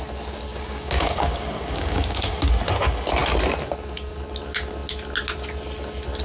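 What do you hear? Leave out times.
Water running from a toy kitchen sink's faucet while small plastic toy dishes are rinsed, with frequent light clacks and knocks of plastic on plastic.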